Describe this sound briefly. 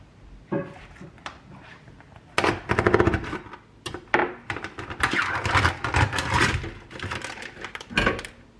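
Kitchen tap running steadily into a stainless-steel sink as raw chicken thighs are rinsed in a plastic colander.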